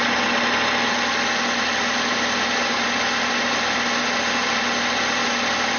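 Clausing metal lathe running at 600 RPM under power feed with a steady hum, taking a roughing cut on a pulley blank. A higher hiss joins about half a second in as the tool bites and long stringy chips come off.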